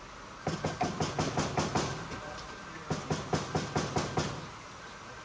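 Two quick runs of hard knocks, about seven or eight strikes each at roughly five or six a second, with a short pause between.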